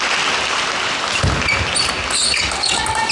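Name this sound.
applause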